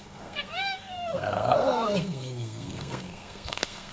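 A domestic cat giving one long drawn-out meow about half a second in, its pitch sliding down low at the end; a few faint taps follow.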